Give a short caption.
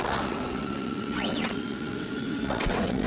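Intro logo sting made of whooshes and a sweeping tone.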